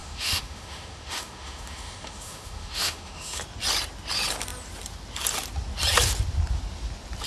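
Axial SCX24 Deadbolt 1/24-scale rock crawler clambering over rock: irregular short scrapes, clicks and crunches from its tyres and chassis against stone, gravel and dry leaves.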